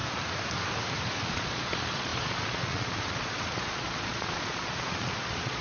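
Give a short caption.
Steady rain mixed with a wood fire in a fireplace.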